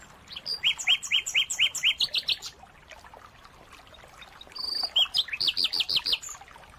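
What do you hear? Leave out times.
Common nightingale singing.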